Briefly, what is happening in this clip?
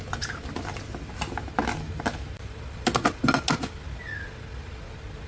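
Kitchen handling sounds.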